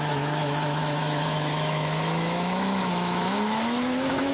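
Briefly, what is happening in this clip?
Drag racing car's engine pulling hard under full throttle, its pitch climbing steadily.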